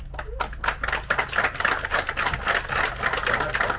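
Crowd of guests applauding, the claps starting a moment in and building within a second to dense, steady clapping.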